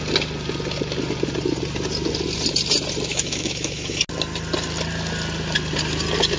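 Kawasaki Mule 4010 Trans UTV engine running steadily while it pulls a disc harrow on a three-point hitch through the soil, with irregular clatter over the engine note.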